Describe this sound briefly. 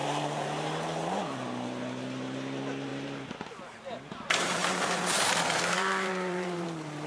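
Rally car engine accelerating hard.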